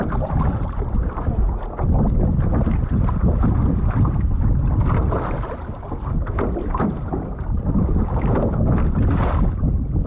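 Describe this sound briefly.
Water rushing and splashing along the hull of a one-person outrigger canoe as it is paddled at sea, with steady wind noise on the microphone.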